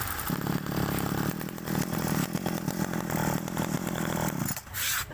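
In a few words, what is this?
brush cutter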